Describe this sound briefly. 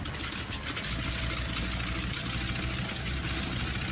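Propeller aircraft engines running steadily as a low rumble during takeoff.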